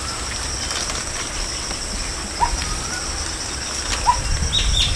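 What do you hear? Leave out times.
A steady high-pitched insect drone from the trees.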